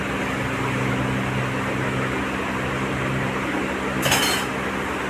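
A steel spatula works in a metal frying pan of dal, with a short metallic clatter about four seconds in as it is knocked against the pan. A steady hum runs underneath.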